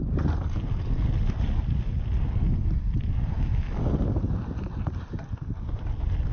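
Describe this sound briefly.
Mountain bike ridden fast over dirt trail, heard from a camera on the rider: wind buffets the microphone over the steady rumble of the tyres and the rattle of the bike.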